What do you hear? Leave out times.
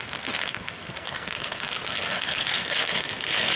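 Plastic instant-noodle packets crinkling as they are handled and opened over a boiling pot.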